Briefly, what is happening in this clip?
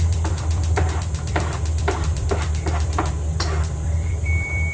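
A metal spoon clinking, tapping and scraping against a small frying pan while stirring and ladling a sauce, in scattered knocks with a steady low hum beneath.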